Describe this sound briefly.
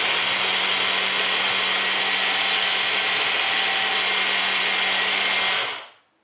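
Kenwood hand blender's motor running in its chopper bowl, puréeing mango chunks with milk.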